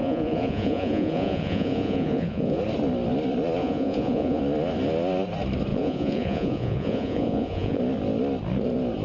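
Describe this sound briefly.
Off-road dirt bike engine heard close up from on board, revving up and down continuously as the throttle is worked along a rough trail.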